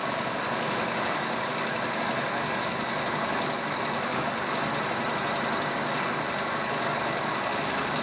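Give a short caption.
Antique WWII high-pressure torpedo/dive air compressor and its V8 driving engine running steadily, pumping air.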